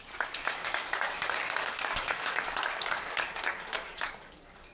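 Audience applauding, with sharp individual claps close by standing out over the crowd's clapping; it dies away about four seconds in.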